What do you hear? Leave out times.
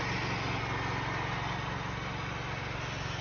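1969 Ford 140 garden tractor's engine running steadily under load, with the mower deck's blades shredding dry leaves in a continuous rushing hiss.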